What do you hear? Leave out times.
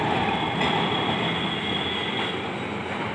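Electric street tram rolling past on rails set in the road: a steady rumble of steel wheels on track, with a thin, high wheel squeal through most of it.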